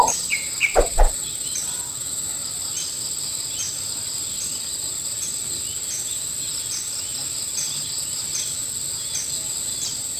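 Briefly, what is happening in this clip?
Insects chirping in a steady, high-pitched trill with a regular pulse.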